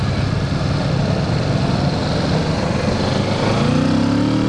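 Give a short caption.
2017 Kawasaki Ninja 650's parallel-twin engine with its stock exhaust running under way, over constant wind rush on the bike-mounted microphone.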